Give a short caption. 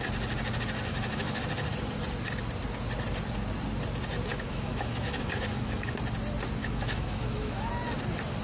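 Forest insects droning: a steady, high-pitched buzz that does not change, with scattered sharp clicks over it.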